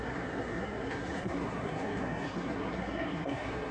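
Steady low background rumble with a few faint clicks, about one and a half seconds in, near the end, and at the very end.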